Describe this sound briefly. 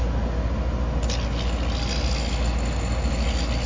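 Copper fidget spinner spinning on a full ceramic bearing, held by its caps: a quiet, steady whir.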